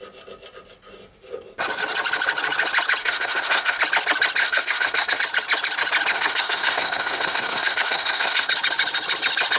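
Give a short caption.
Turning saw cutting a curve in a cherry chair-leg blank.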